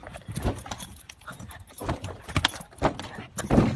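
Two Boston terriers jumping and snapping at a foil balloon: a run of irregular knocks, crinkles and jingles, the sharpest about two and a half seconds in.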